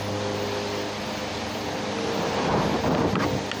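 Wind blowing across the camera microphone: a steady rushing with a faint low hum beneath it, gusting harder near the end, with a couple of short handling clicks.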